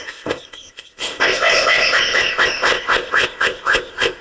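People laughing: a few soft laughs, then from about a second and a half in a quick run of high-pitched laugh pulses, about five a second, fading and cutting off abruptly near the end.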